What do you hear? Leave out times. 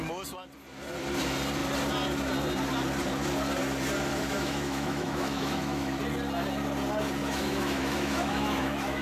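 Several 125cc race motorcycle engines idling together on the starting grid, a steady drone with rises in pitch as riders blip the throttle.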